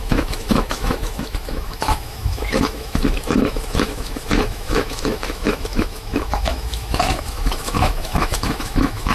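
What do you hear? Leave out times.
Close-miked biting and chewing of a wet block of sawn Belgorod chalk.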